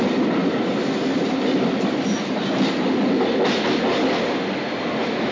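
Hastings diesel-electric multiple unit (Class 203 'Hastings DEMU') running at speed, heard from inside the carriage: a steady rumble of the train in motion. A few sharp clicks of the wheels over rail joints and points come about three and nearly three and a half seconds in.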